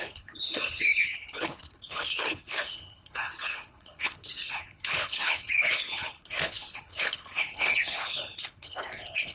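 Bhetki (barramundi) pieces being cut on a boti: the blade crunching and scraping through scales and bone in irregular short strokes.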